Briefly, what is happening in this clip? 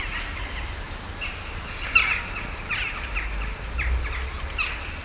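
Birds chirping in short scattered calls.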